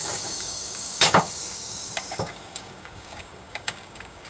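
Handling noise of electrical wire being tied and pulled: one louder rustling knock about a second in, then a few scattered light clicks and ticks.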